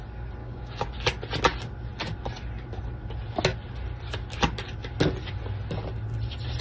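A deck of cards being shuffled by hand: soft, irregular taps and clicks of cards slipping against each other, over a faint steady low hum.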